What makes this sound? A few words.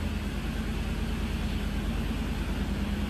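truck engine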